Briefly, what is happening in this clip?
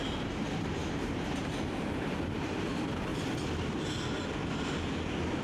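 Inside an R142 subway car running along the track: a steady rumble of wheels on rail, with occasional sharp clicks and brief faint high squeals in the later part.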